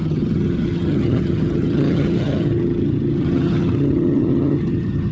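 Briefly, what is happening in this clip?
Dirt bike engine running under way on a rough trail, its revs rising and falling continually with throttle and gear changes.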